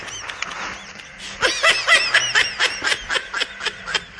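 A person laughing in quick repeated bursts, a few a second, starting about one and a half seconds in.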